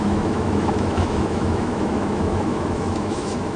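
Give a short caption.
Steady low road and tyre rumble inside the cabin of a 2017 Tesla Model S electric car rolling at about 30 km/h, with no engine sound. A few faint clicks sound over it.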